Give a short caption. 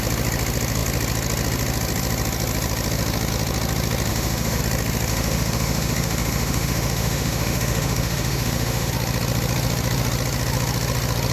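Tractor engine running steadily while driving through floodwater, with the rush and splash of churned water.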